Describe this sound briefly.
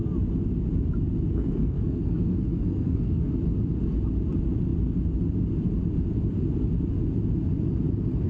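Steady, loud low rumble of a Boeing 737 jet airliner's engines and rolling noise, heard from inside the passenger cabin as the plane moves along the runway.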